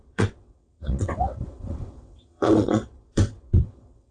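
Plastic squeeze bottle of tomato sauce squeezed upside down into a bowl, the sauce and air squirting out of the nozzle in several short spurts.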